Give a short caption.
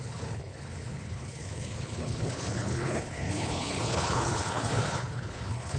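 Several V8 demolition derby car engines revving hard, their pitch climbing and falling again and again, over a steady low rumble. A few sharp crashes of cars ramming each other cut through.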